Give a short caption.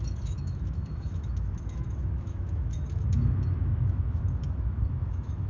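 Trad climbing rack of cams and carabiners clinking and jingling on a climber's harness as she moves up a crack, in scattered clusters of small metallic clinks over a steady low rumble.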